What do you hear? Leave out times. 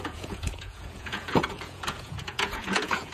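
Spool of barbed wire rattling and knocking on its pipe axle in a wooden frame on a hand dolly as the dolly is pushed over rough grass, paying out wire.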